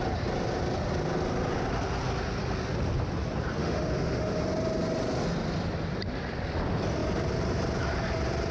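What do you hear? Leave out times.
Onboard sound of a go-kart engine running hard, its pitch rising and falling as the driver goes on and off the throttle through the corners.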